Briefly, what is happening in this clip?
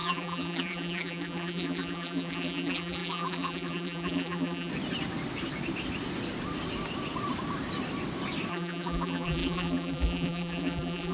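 Birds chirping and calling, many short high chirps in quick runs, over a steady low background rush of outdoor ambience.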